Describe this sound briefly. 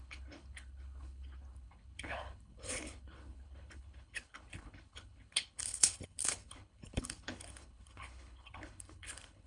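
Close-miked mouth sounds of a person chewing a mouthful of crispy fried tilapia: irregular wet smacks and small crunches.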